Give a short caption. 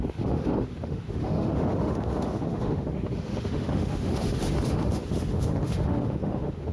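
Wind buffeting the microphone in uneven gusts, with small waves washing up onto a sandy shore.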